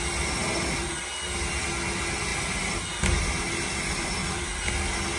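Cordless drill spinning a rubber decal eraser wheel against a fiberglass hull, scrubbing off a vinyl decal: a steady motor whine over a rough rubbing noise.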